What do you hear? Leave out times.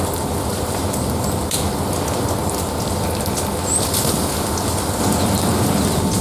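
Brambling pecking and shuffling among seeds on a wooden feeder tray: soft pattering and scrabbling with a few sharp clicks, and two very brief high chirps from a bird.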